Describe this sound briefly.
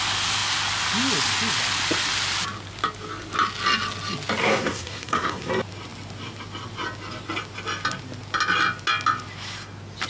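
Thin crepe batter sizzling steadily on a hot iron saj griddle as it is ladled and spread.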